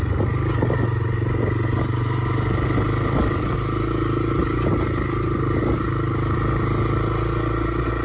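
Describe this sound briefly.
Motorcycle engine running at a fairly steady speed, heard from on the bike.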